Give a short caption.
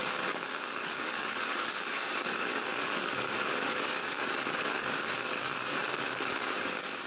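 MIG (wire-feed) welding arc laying a continuous bead on a steel forwarder blade.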